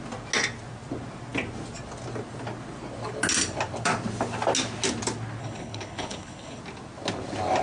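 A screwdriver working a worm-drive band hose clamp on a brake master cylinder's rubber reservoir hose, taking it off: scattered light metallic clicks and scrapes, with the sharpest clicks coming about three to four and a half seconds in.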